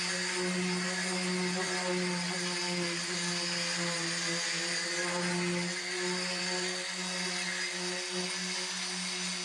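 Handheld electric sander running steadily, with a constant hum and abrasive hiss as it sands back the painted roof of a bus.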